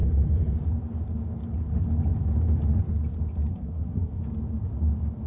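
Steady low rumble of road and engine noise inside a moving car's cabin, with a few faint clicks.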